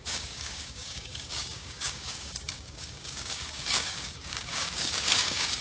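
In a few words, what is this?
leaf litter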